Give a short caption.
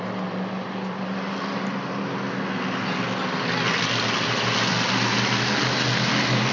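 A pack of dirt-track modified race cars running laps at speed, their engines swelling as the field comes past and fading as it moves away.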